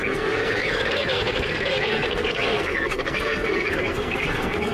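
Emperor penguin chicks calling in a huddle: many short, wavering whistles overlapping, with lower calls beneath, busiest in the first half.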